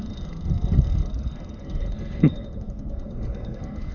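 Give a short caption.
Fishing reel being cranked, a fine steady ticking, as a walleye is brought up to the net, over a low rumble.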